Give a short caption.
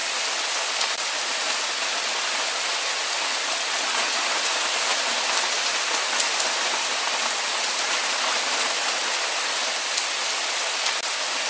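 Steady rain falling: an even hiss with scattered faint raindrop ticks, holding constant throughout.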